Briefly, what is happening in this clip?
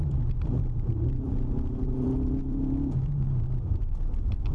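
Competition car's engine heard from inside the cabin, pulling hard up through the revs and dropping sharply again and again as the driver shifts gears and lifts for corners on a hill climb run.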